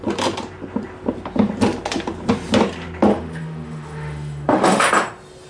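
Metal clicks and clunks as the iron crank handle of an antique beam drill is worked loose and pulled off its shaft. A short scraping rustle follows near the end.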